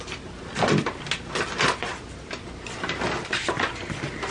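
A few light knocks and rustles from things being moved about by hand while searching. They come about a second in and again near two seconds, and are busiest toward the end.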